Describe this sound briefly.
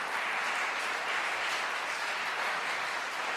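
Concert audience applauding.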